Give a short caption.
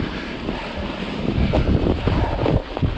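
Wind buffeting the microphone over the rumble of a bicycle rolling through snow.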